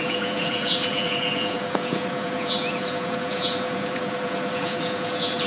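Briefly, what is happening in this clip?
Small birds chirping.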